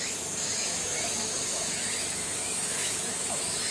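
Cicadas droning in a steady, high-pitched hissing chorus, with faint voices underneath.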